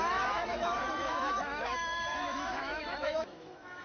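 A group of people chattering, several voices overlapping at once, cutting off suddenly near the end.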